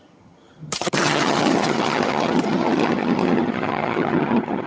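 A close lightning strike: a sudden, sharp thunderclap about a second in, followed by loud thunder crackling and rumbling on.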